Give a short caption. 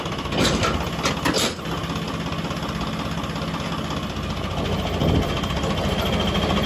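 Tractor diesel engine running steadily, driving the hydraulic ram that tips the loaded trolley.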